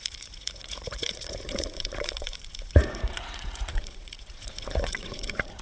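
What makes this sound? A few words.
underwater bubbles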